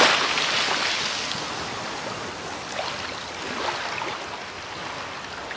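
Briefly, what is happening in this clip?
Sea waves breaking on a beach.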